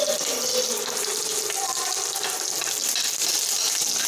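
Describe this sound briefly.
Hot oil sizzling in a kadhai with chillies, curry leaves and mustard seeds: a tadka tempering, a steady hiss with many small crackles.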